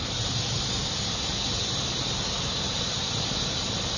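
Valve on a workshop compressed-air line opened with a short squeal, then air hissing steadily through the line to inflate a JCB tyre.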